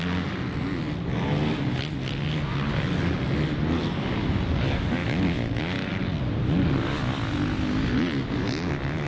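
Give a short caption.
Several four-stroke supercross dirt bikes revving hard on the track, their engine pitch rising and falling as the riders work the throttle and shift.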